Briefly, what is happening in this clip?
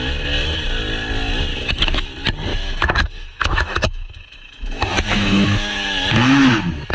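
Husqvarna dirt bike engine revving up and down as it climbs a rutted, rocky trail.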